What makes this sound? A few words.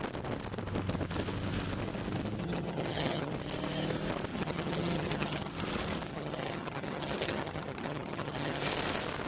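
car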